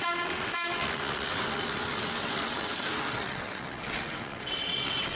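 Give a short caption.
Steady engine and road noise from inside a moving town bus, broken by several short horn toots.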